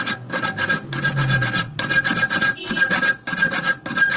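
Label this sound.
file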